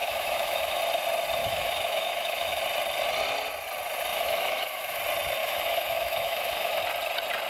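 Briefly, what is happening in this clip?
Small electric motors and gearing of radio-controlled model trucks whining steadily, with a light rattle; the whine dips briefly a few times.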